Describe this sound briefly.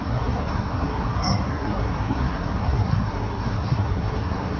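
Steady outdoor background noise dominated by a low rumble of wind on the microphone.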